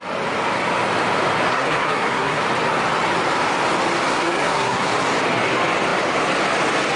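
Steady city street traffic noise: buses, cars and motorbikes running past on the road.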